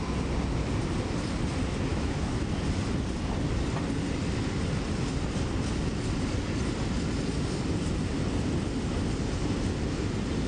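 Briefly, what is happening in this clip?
Short freight train of covered hopper wagons rolling past close by, with wheels clattering over the rail joints and some wheel squeal.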